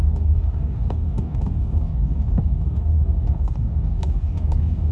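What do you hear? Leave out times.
Steady low rumble of a car's engine and road noise heard from inside the cabin while it moves, with a few faint scattered clicks.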